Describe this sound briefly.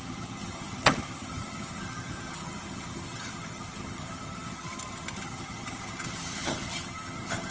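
Steady low hum and hiss of a gas stove burner on a low flame under a tava.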